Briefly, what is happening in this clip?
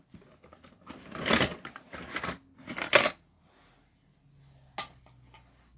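Wooden toy train track pieces being handled on carpet: scrapes, knocks and a few sharp clicks of wood on wood.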